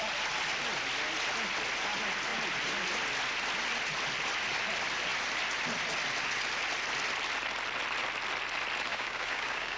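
Studio audience applauding steadily after a barbershop quartet's humming number, with a few voices mixed in.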